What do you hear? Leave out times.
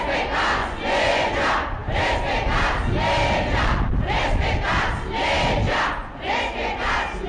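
A large protesting crowd chanting and shouting slogans together, loud and rhythmic.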